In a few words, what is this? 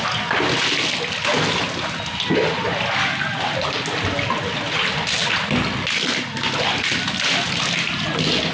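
water splash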